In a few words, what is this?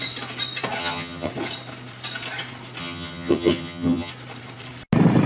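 ATV engine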